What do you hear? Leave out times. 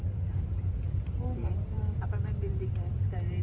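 Steady low engine and road rumble inside a moving bus, with passengers' voices in the background.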